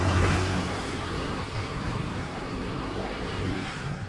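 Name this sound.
motor scooter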